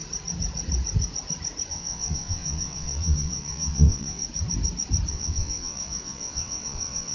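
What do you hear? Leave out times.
Cricket chirping.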